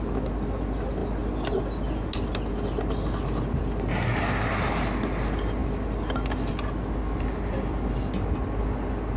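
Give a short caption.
Light clicks and a short rustle as fingers search around a lapidary flat-lap machine's splash pan and diamond polishing pad for a dropped piece of shell. A faint, steady hum runs underneath.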